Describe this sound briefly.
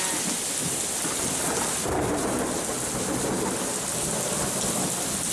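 Heavy rain pouring down and splashing on standing water, with thunder rumbling underneath.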